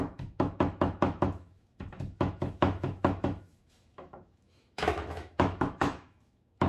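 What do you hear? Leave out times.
Cleaver chopping rapidly on a wooden cutting board, mincing meat.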